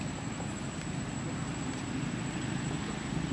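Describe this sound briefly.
A low, distant engine rumble that grows steadily louder.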